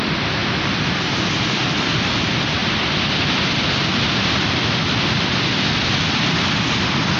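Surf breaking on a sandy beach: a steady, even wash of wave noise.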